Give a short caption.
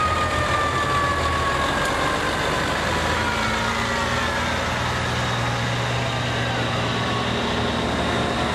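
Heavy diesel semi trucks running and rolling slowly past, with a fire truck siren.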